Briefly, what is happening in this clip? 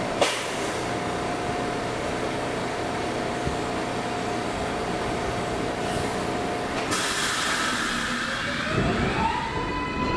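Kawasaki R142A subway train standing with a steady electrical hum.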